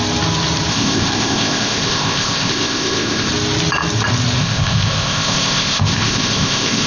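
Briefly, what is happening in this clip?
Flat beans and sliced pork sizzling as they are stir-fried with a spatula in a nonstick wok.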